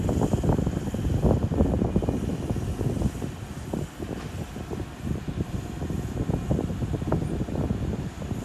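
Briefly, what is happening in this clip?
Diesel passenger train moving through the station: a steady rumble with many irregular clanks and knocks of wheels on the track.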